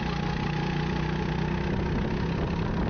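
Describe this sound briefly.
Go-kart engine heard onboard at racing speed, its note climbing on the straights and dropping off into the corners several times over.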